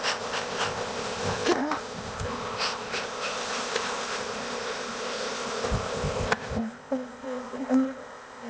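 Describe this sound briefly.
Africanized honey bees buzzing loudly around an opened hive as the boxes are taken apart, with a few sharp knocks of the wooden hive boxes being handled.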